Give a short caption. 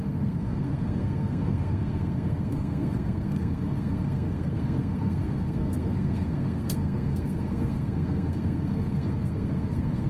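Steady cabin noise inside an Airbus A350-900 taxiing: its Rolls-Royce Trent XWB engines at taxi power, a dense low rumble with a steady hum, and a few faint clicks.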